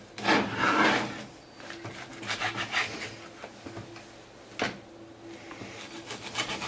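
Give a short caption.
Chef's knife cutting bacon on a plastic cutting board.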